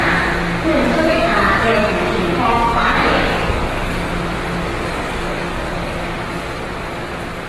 Luodong Station, Taiwan - walking out of the station
Station broadcast messages, walking out of the station, Zoom H4n+ Soundman OKM II
7 November, 08:39